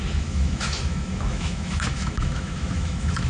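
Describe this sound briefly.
A few sharp, light clicks and taps over quiet room tone, as of small hard objects being handled and set down.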